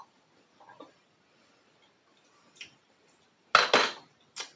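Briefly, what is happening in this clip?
A few light, separate clinks of a spoon against a glass mixing bowl.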